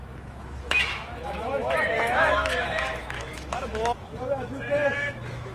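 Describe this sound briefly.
Players' voices calling out around a baseball diamond.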